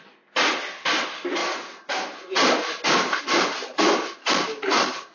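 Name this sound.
knocking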